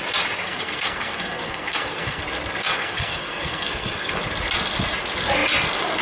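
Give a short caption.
Bicycle being ridden with sharp, irregularly spaced clicks and knocks over a steady hiss.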